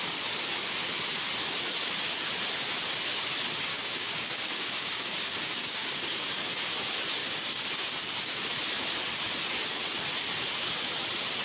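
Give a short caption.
Flash-flood torrent of muddy water rushing down a riverbed: a steady, unbroken rushing noise.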